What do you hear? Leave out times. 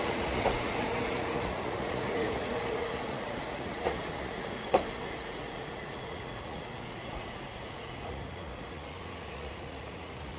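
Ex-Tokyu 5000 series "Aogaeru" electric railcar running past and moving away.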